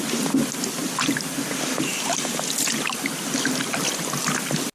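Wooden canoe paddle stroking through calm water: small splashes, drips and light clicks, with one sharp knock about half a second in.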